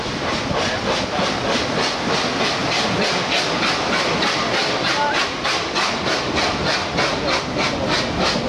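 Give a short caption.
Steam paddle steamer PS Waimarie under way.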